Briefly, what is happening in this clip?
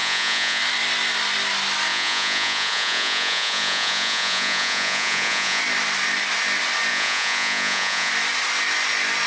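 A machine's motor running steadily with a constant hiss over it, its hum holding one pitch without letting up.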